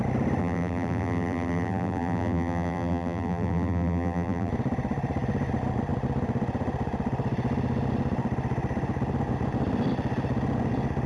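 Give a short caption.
Enduro motorcycle engines running steadily at a near-constant pitch, loud, with no big revs.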